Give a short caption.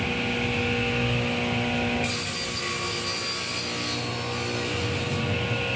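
Sliding table saw running steadily.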